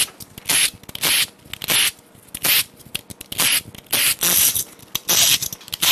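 Cordless ratchet running in many short bursts, about two a second, backing bolts out of the aluminium timing cover of a BMW B38 three-cylinder engine.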